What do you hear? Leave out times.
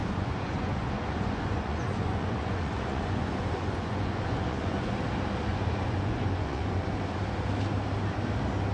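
Diesel engines of a passing NYC Ferry catamaran running with a steady low hum, over a constant wash of noise.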